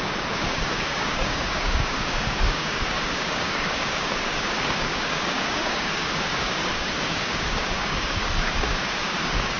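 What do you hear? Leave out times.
Steady rush of water from the waterfall and the creek below it, with occasional low thumps.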